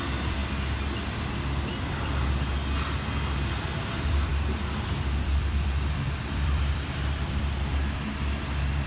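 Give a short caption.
Intermodal freight cars, double-stack well cars and spine cars, rolling past close by: a steady rumble of steel wheels on the rails.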